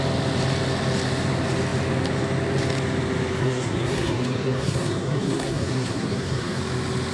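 An engine running steadily at a constant speed: a continuous drone with a fixed hum over a hiss.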